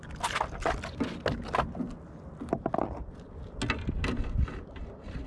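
Irregular clicks, knocks and rattles of a fish grip and a landed fish being handled on a plastic fishing board's deck, with a sharper knock about two and a half seconds in.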